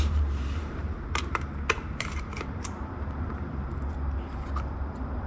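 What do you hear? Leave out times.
Small screws being backed out of the plastic back case of a Texas Instruments graphing calculator with a precision screwdriver: scattered light clicks and ticks of the driver bit, screws and case being handled.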